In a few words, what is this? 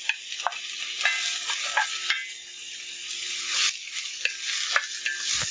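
frying onions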